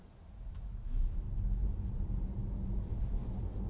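Tesla Model 3 Performance pulling away from a standstill, heard from inside the cabin: a low rumble of road and drivetrain noise that builds over the first second and then holds steady as the car gathers speed.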